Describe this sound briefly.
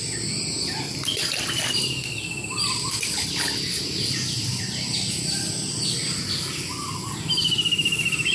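Outdoor ambience.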